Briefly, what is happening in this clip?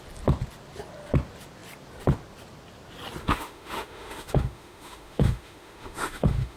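A flat stone held in both hands pounds the top of a wooden stake, driving it into the earth to loosen the ground.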